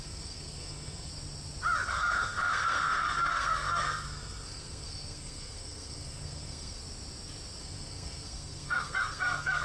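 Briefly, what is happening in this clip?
Harsh bird cawing in bouts of quick repeated notes, five bouts with pauses between them.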